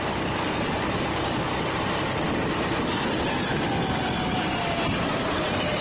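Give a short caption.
Go-kart engine running on track, loud and steady, its pitch sliding down a few times over a dense noise.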